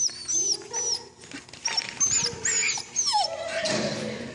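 Border terrier whining in a string of short, high-pitched whines that rise and fall, with a longer falling whine a little past three seconds in.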